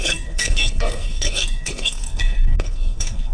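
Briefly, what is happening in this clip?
Flat metal spatula scraping and clinking against a dry metal kadai while stirring dry-roasting panch phoron seeds.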